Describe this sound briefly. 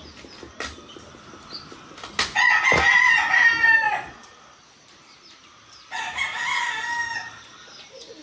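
Rooster crowing.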